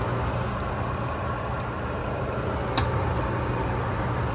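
A steady low hum, with one sharp click of a utensil against the baking pan about three seconds in and a few faint ticks, as ground beef is spread in the pan.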